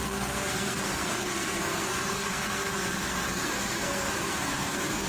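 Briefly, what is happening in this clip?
Steady mechanical hum with an even hiss, like running equipment.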